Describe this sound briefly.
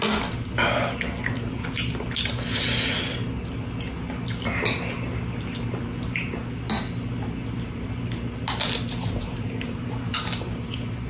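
A person eating ramyeon: slurping noodles and chewing, with chopsticks and a metal spoon clicking against a stainless steel bowl. There is a steady low hum underneath.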